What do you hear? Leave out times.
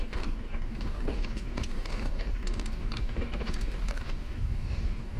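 Rurok Cordillera mountain bike descending a dirt downhill trail: steady wind buffeting the camera microphone, with frequent rattles and clicks from the bike as it rolls over bumps.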